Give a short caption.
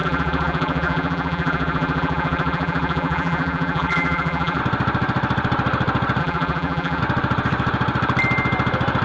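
Small boat engine running steadily at idle while the crab net is hauled.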